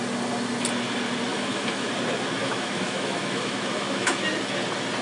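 Hamada single-colour offset press running with its vacuum feed pump on as a sheet is drawn through: a steady mechanical hum and hiss, with one sharp click about four and a half seconds in.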